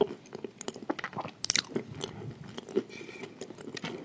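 Close-miked chewing: irregular wet mouth clicks and soft crunches as a person eats dessert, with one louder crackling burst a little under two seconds in.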